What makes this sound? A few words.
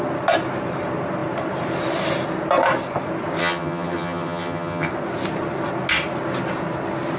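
rolling pin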